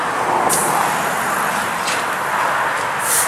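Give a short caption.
TTC CLRV (Canadian Light Rail Vehicle) streetcar rolling along its rails and pulling away, a steady running noise with a few brief high hisses.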